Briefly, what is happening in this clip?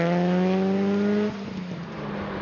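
Mitsubishi Lancer Evolution VIII rally car's turbocharged 2.0-litre four-cylinder engine being driven hard. Its revs climb and fall several times as it accelerates out of and slows for corners.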